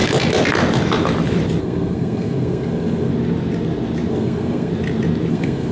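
A small group of people clapping, a short round of applause that dies away about half a second in. After that a steady low room hum, with a few faint clicks.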